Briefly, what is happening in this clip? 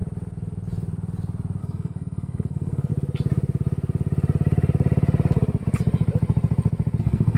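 A small engine running with a fast, even low pulse, growing louder as it comes closer.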